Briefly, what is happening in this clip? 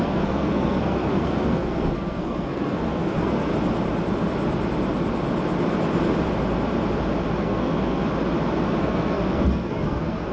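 A car driving along, with a steady rumble of road and engine noise.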